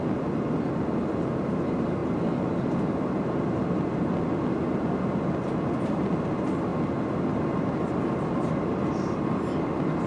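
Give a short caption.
Steady cabin noise of a Boeing 737-700 during the climb after take-off: the CFM56-7B jet engines and rushing air heard from a window seat over the wing.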